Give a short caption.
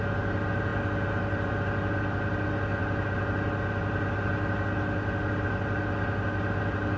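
Diesel engines of a Navy landing craft utility (LCU) running steadily under way, a loud low drone with a deep hum.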